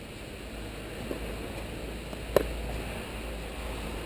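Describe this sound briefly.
Tennis rally.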